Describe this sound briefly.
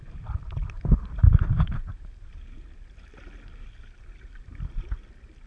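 Underwater sound picked up by a camera just below the sea surface.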